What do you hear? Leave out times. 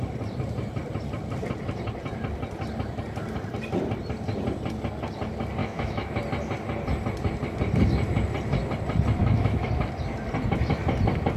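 Bush fire burning through dry brush.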